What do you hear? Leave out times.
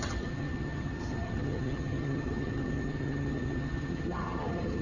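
Cylinder head of a 6.6 L LB7 Duramax diesel V8 being worked loose and pulled off the block.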